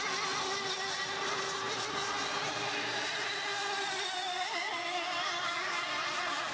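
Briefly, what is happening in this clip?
Twin-engine racing hydroplanes running flat out, a steady engine whine whose pitch wavers up and down as the boats run the course.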